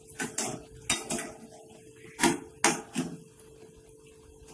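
Metal slotted spoon clinking and scraping against a metal kadai as samosas are turned in hot oil: several sharp clinks spread through, the loudest a pair near the middle.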